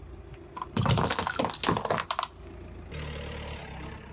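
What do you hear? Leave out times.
A car tyre rolling over and crushing brittle objects one after another.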